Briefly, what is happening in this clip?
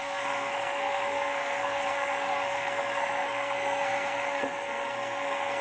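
1500 W electric heat gun running steadily: a fan whine over rushing air.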